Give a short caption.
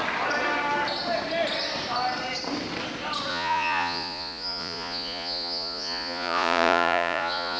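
A basketball bouncing on a hardwood gym floor during play, with indistinct voices shouting in the echoing hall.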